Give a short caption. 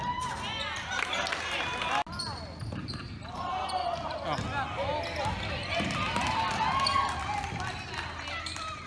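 Basketball dribbled and bouncing on a hardwood gym court during play, with players and spectators calling out.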